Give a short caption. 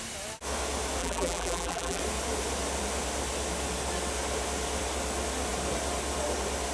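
Steady loud hiss of steam escaping from beneath steam-hauled passenger carriages, with a steady low rumble underneath.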